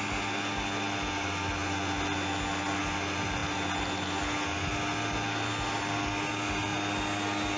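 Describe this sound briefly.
Electric hand mixer running, its beaters whisking sugar and oil in a plastic bowl.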